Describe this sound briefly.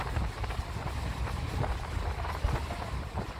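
Passenger train running at speed, heard from a carriage window: a steady low rumble of wheels on rail with frequent irregular knocks and rattles.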